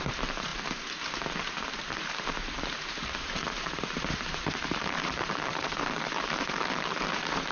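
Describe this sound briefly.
Steady rain falling, a dense patter of many small drops.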